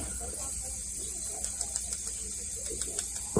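Steady high-pitched hiss of compressed air leaking from an airbrush compressor that has developed a leak. About three seconds in, a click is followed by a louder, lower steady rushing noise.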